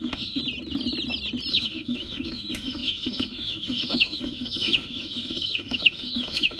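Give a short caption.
A brooder full of young chicks peeping nonstop, dozens of short high cheeps overlapping into a constant chorus; the chicks are hungry.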